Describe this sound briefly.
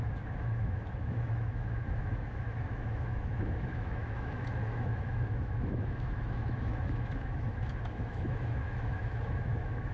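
Steady rush of wind and road noise from a racing bicycle moving at speed, picked up by a camera mounted on the bike, with a constant low drone underneath.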